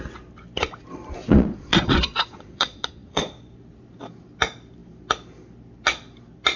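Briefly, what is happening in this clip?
Metal crown cap being pried off a glass Coca-Cola bottle with a pocket tool: scraping and rattling.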